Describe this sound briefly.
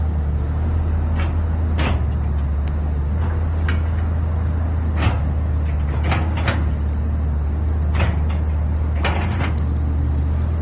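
Cat 320CL hydraulic excavator's diesel engine running steadily under load as it digs and swings.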